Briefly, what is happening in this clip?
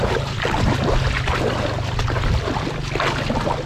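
Bare feet wading through shallow, muddy floodwater, splashing at each step, over a steady low hum.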